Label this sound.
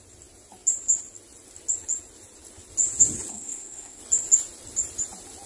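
chirping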